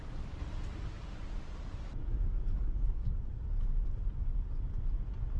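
A car driving along a dirt forest track: a steady low rumble of engine and tyres. A hiss of wind on top cuts off abruptly about two seconds in.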